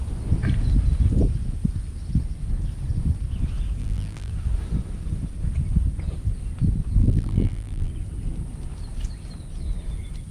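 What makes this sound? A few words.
thunder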